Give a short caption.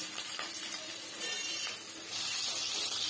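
Rohu fish steaks sizzling as they shallow-fry in hot mustard oil in a kadai.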